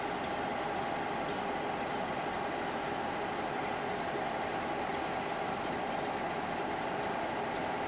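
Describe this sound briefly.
Diesel locomotives idling at a standstill: a steady engine note with a steady high whine on top.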